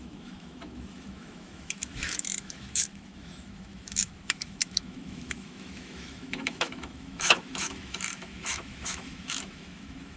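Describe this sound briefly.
Ratchet wrench clicking in quick runs, with pauses between them, as a battery cable terminal is tightened onto the battery post.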